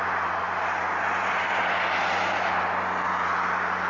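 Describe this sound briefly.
Road traffic.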